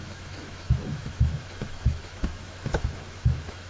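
A series of soft, low thumps and a few sharper clicks, about seven in four seconds at uneven spacing, close to the microphone over a steady low electrical hum.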